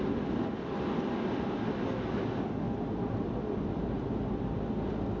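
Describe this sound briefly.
Running noise of an Osaka Municipal Subway 66 series train heard from inside the car: a steady rumble of wheels on rail with a faint steady whine.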